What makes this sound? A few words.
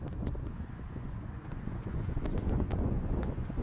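wind noise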